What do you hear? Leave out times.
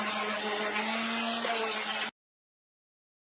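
Random orbital sander with 120-grit paper running steadily on a wooden spoon, a level hum under the sanding noise.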